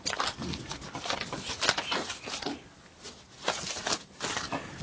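Paper banknotes rustling and crinkling as they are handled and flicked through by hand, in a run of short rustles with a brief lull about three seconds in.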